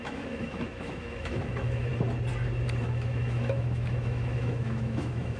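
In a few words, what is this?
paper cutter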